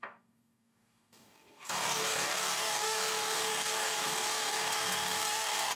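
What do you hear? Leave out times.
A few light clinks as a glass cup is set on the drip tray.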